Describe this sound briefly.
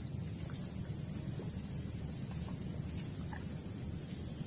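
Steady high-pitched insect chorus that holds unbroken, over a low rumble, with a few faint scattered ticks.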